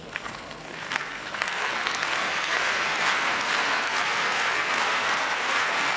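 Large arena crowd applauding, swelling over the first couple of seconds into steady, loud applause.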